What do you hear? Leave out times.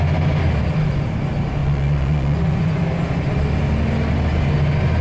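Scania L94UB single-deck bus's diesel engine running under way.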